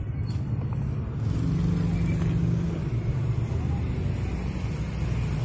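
An engine running with a steady low rumble that grows a little louder near the end.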